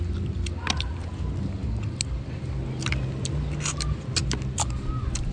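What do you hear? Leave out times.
Land crab shells cracking and clicking as crab is picked apart and eaten by hand, many small sharp clicks scattered throughout, over a steady low engine-like drone.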